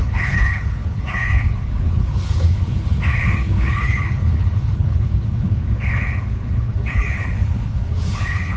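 A crow caws repeatedly, with harsh calls in twos and threes every couple of seconds, over a steady low rumble.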